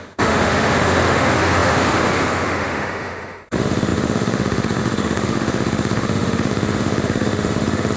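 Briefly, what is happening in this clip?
Engine-driven rice thresher running steadily while threshing rice, a constant machine hum.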